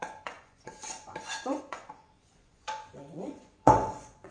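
A utensil scrapes and taps against a metal frying pan as risotto is scraped out onto a plate: a quick run of clicks and scrapes with a light metallic ring. About three and a half seconds in there is a loud metallic clank, then a short clatter.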